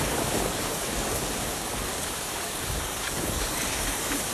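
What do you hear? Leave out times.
Rain falling steadily, an even hiss.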